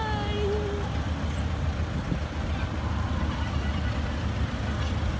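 Low, steady rumble of vehicles driving slowly past. At the start a voice calls out, its pitch sliding down over about a second.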